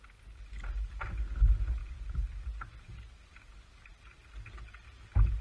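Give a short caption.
Water sloshing and slapping against a sit-on-top fishing kayak's hull in irregular low surges, with sharp knocks and clicks as the angler shifts about and handles rod and gear on the boat.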